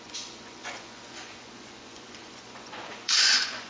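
Torch-heated threaded plug being worked off a Beretta 391 shotgun's magazine tube by hand. There are a few faint clicks, then a sudden loud burst a little over three seconds in as the plug lets go under the tube's spring tension.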